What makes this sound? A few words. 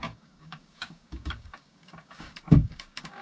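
wood knocking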